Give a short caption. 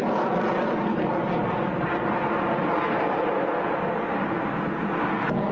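Fighter jet engine running at high power overhead: a loud, steady roar with a faint whine running through it.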